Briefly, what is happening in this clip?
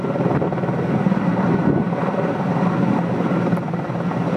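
Heavy-lift sky-crane helicopter hovering and holding a transmission-tower section on its line: steady, loud rotor and turbine noise with a high whine running through it.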